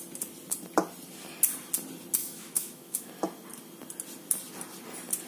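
A hand patting and pressing a round of wet tandoori roti dough on a wooden board: light, irregular sticky taps and clicks, about two a second, with two duller knocks.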